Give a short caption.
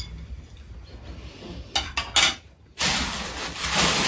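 Metal cutlery clinking and scraping against plates and a metal pot as food is served.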